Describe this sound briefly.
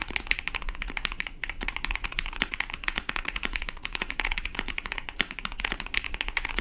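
Fast, continuous typing on a TOFU65 mechanical keyboard with Alpaca V2 linear switches, PC plate and PBT keycaps: a dense stream of key clacks, broken only by a few brief pauses.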